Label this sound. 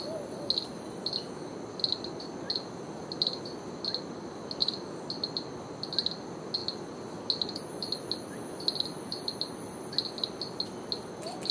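insect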